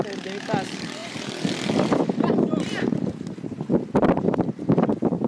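Players and coaches shouting short calls across a football pitch, several voices overlapping in bursts, with a noisy rush on the microphone about one to two seconds in.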